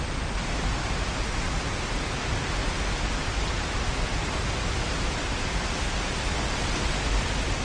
fresh breeze in poplar trees, bright summer Monday afternoon.
(Sony PCM D50, Primo EM172)
19 August 2019, 15:30